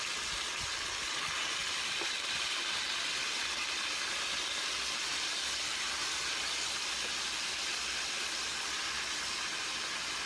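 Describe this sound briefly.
Raw chicken pieces frying in hot oil with sliced onions in a large stainless steel pan: a loud, steady sizzle.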